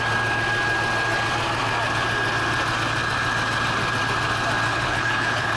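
Ural 4320 army truck's diesel engine idling steadily close by, with a steady high whine running through it.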